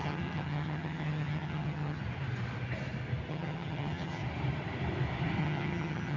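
Children's bicycle with training wheels rolling over concrete: a steady rumble.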